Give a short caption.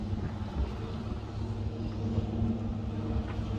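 Diesel engines of heavy brush-clearing equipment running steadily, an excavator and a wheel loader with grapples.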